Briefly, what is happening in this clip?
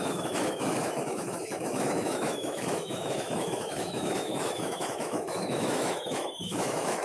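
Dense fireworks barrage: loud, continuous crackling and popping with frequent sharp bangs.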